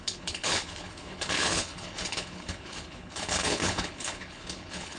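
Clear plastic bag around a boxed jersey crinkling as hands grip and lift it, in a few short rustles, the last one longer.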